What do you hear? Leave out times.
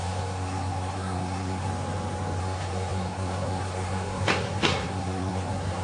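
Dual-head laser cutting machine running as it cuts fringe into swimsuit fabric.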